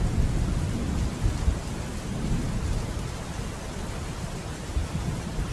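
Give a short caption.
Steady rain.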